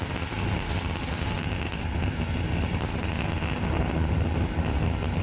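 Falcon 9 first stage's nine Merlin engines firing during ascent, heard as a steady deep rumble.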